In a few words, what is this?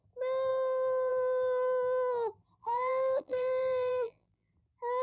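child voice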